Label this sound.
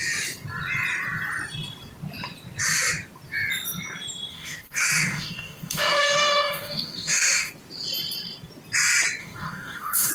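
crow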